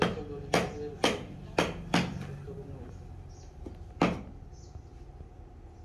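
Hammer blows on a steel chisel cutting into a wooden block: five sharp strikes about half a second apart, then one more after a pause of about two seconds.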